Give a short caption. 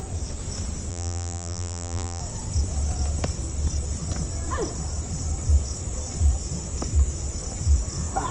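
Crickets trill steadily in the grass, with a low rumble underneath and a few faint rustles and snaps as leafy vine stems are pulled up by hand.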